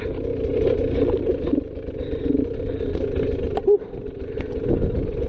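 Dirt bike engine running at a fairly steady pitch while riding a trail, with a few scattered knocks and one short throttle blip about four seconds in.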